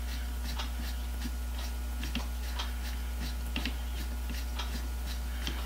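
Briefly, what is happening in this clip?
Hand screwdriver driving a long screw into a power drill's housing.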